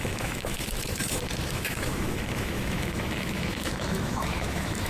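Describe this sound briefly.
Wood campfire crackling.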